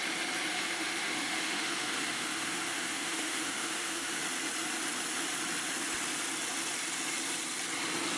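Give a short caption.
Electric food processor running steadily, its blade churning a bowlful of threshed rice grains to mill them. A steady high whine rides over the whirring.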